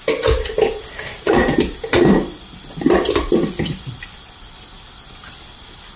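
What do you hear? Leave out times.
Electric mini chopper with a glass bowl grinding chopped red chilies. First come knocks and clicks as the motor unit is set onto the bowl.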